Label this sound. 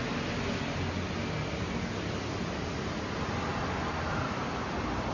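tyre inflator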